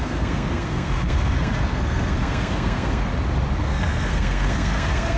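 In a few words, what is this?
traffic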